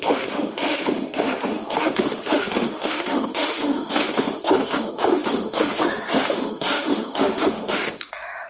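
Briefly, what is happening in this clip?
Milk squirting into a pail in a quick, steady rhythm of short hissing spurts as a cow is milked by hand.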